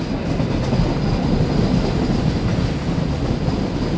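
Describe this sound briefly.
PKP class EN57 electric multiple unit running past on the rails right below, its wheels clacking over the rail joints under a heavy rumble.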